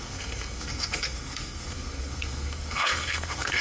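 Cardboard packaging being handled: a few light clicks and taps, then a louder scraping rustle about three seconds in as the cardboard insert is slid off the sensor.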